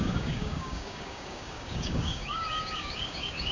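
Small birds calling in the scrub: a quick series of high chirps, about five or six a second, through the second half, with a short whistled note among them. Two bursts of low rumbling noise, at the start and about halfway, are louder than the birds.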